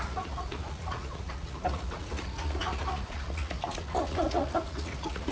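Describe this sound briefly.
A flock of domestic chickens clucking softly while feeding, with scattered sharp taps of beaks pecking at a plastic feed tray.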